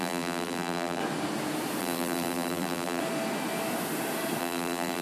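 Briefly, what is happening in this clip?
Air-resistance rowing machine flywheel whirring steadily.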